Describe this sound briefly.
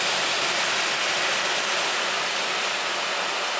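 Heavy surf stirred up by an approaching typhoon, breaking and washing up a beach.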